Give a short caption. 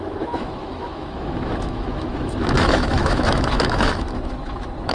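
Car on the road with a steady low rumble.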